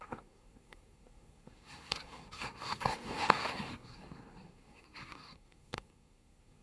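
Handling noise: a few light clicks as the soldering iron is docked in its stand, then rustling and scraping with scattered clicks as a cork work board carrying a solder spool and small parts is picked up and moved. A sharp tap comes about five and a half seconds in.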